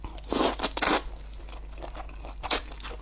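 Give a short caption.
Close-miked eating of black-bean fire noodles: several long noisy slurps of noodles drawn into the mouth.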